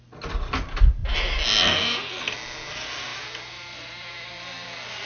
Sound effects > Objects / House appliances
Door squeaking / creaking
An old wooden door from a friend's house. It squeaks a lot when opening/closing. Recorded using a Zoom H4Essential with its native mic.